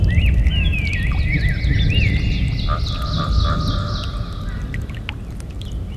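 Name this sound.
songbird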